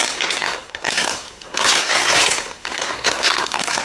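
Shiny gift wrapping paper and tissue paper crinkling and tearing as a present is unwrapped by hand, in a run of irregular bursts, loudest about two seconds in.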